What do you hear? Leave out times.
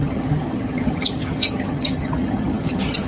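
Crunching and crackling of cooked shell-on prawns being peeled and bitten, with chewing; many short, sharp crackles come irregularly throughout.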